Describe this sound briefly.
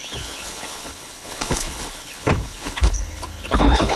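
Birds chirping over quiet outdoor ambience.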